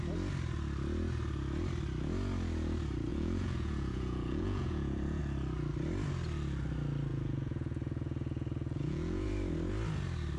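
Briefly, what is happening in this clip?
Enduro dirt bike engine close to the microphone, running at a steady pitch.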